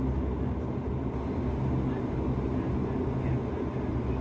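Steady drone of a De Havilland Q400's twin Pratt & Whitney PW150A turboprops and propellers at taxi power, heard inside the cabin, with a low steady hum running underneath.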